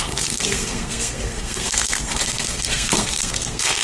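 Plastic wrap on a pack of trading-card sleeves crinkling as it is handled and opened: a scatter of small crackles, louder just before the end.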